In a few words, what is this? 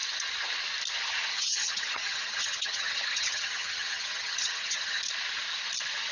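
bolts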